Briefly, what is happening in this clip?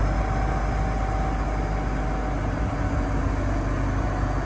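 Mobile crane's diesel engine running steadily as it hoists a boat in slings: a low rumble with a faint steady whine.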